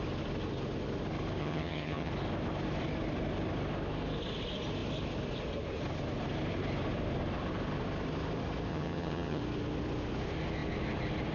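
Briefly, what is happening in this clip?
Sodi go-kart engine running at racing speed, heard from on board the kart. The engine note keeps rising and falling as the kart brakes and accelerates through the corners, over a steady rush of noise.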